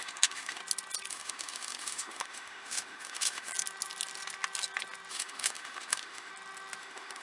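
Plastic wrapping being pried and peeled off a pack of 18650 lithium cells: a run of small sharp crackles and clicks that thins out near the end.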